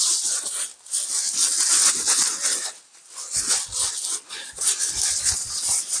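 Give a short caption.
Woven polypropylene soil bags of fermenting rice-bran bokashi rustling and scraping as they are lifted, turned and shifted in a plastic tub.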